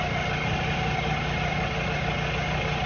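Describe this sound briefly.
Small boat motor running steadily at an even pitch while the boat is under way.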